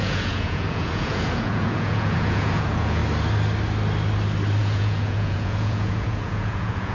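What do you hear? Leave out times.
Road traffic going past close by: cars and scooters passing with a steady rush of tyre noise.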